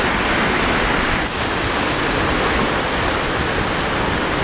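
Rough sea surf breaking and washing up the shore: a steady loud rush, with wind blowing across the microphone.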